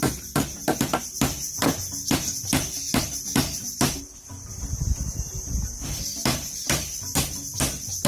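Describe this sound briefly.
Hammering.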